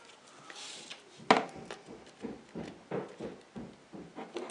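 Handling noise from a plastic laptop battery pack: one sharp click about one and a half seconds in, then a string of light taps and knocks as it is moved against the laptop's aluminium case.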